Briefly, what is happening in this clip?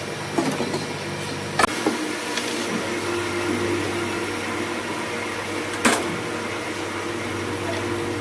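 Electric power tool running steadily on wood, with a few sharp knocks along the way.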